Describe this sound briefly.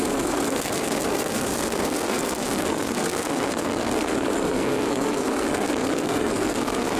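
Bobby-Car's wheels rolling fast down an asphalt road, a loud, steady rumbling noise mixed with wind on the microphone.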